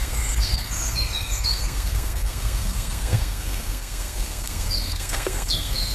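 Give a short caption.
Small songbirds chirping and trilling in short scattered phrases over a steady low background rumble.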